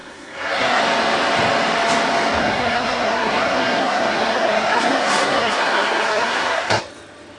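Hot water pouring steadily into a metal roasting tin around glass dishes, filling it as a water bath. It runs for about six seconds, starting about half a second in and stopping abruptly.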